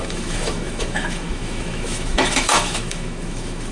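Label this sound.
cutlery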